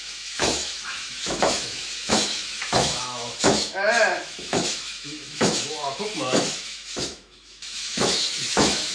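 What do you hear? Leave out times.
Voices talking and exclaiming while a 3D-printed hexapod robot walks on a wooden floor. Under the voices come the whir of its standard-size servos and short taps of its feet.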